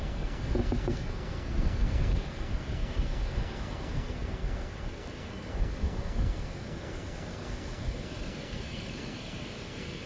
Innovation Way, North Wollongong NSW, Australia - Monday Mornings at UOW Innovation
Recording on the grass behind the UOW Innovation Campus